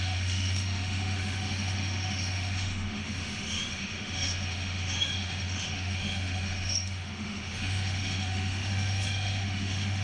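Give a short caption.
Short-track race car engine heard from inside the cockpit.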